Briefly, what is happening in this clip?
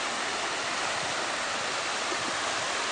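Steady, even outdoor hiss with no distinct events, slowly getting a little louder.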